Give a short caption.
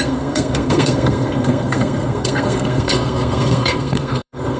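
Metal spoon clinking and scraping against a glass bowl of noodles now and then, sharp separate clinks over a steady low hum.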